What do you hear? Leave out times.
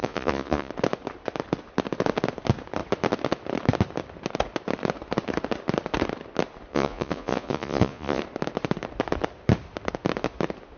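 Professional fireworks display, with aerial shells bursting and comets fired from the ground.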